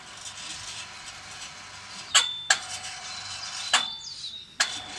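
Bungee trampoline in use: a child's landings on the mat give sharp thumps with a brief metallic ring from the springs and fittings. Four land in the second half, about a second apart.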